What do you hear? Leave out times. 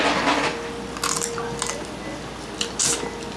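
Close-up eating noises.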